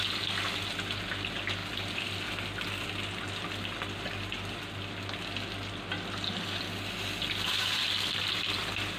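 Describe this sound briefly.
Whole mullet frying in hot oil in a pan, sizzling steadily, with light clicks of metal tongs as the fish are lifted out.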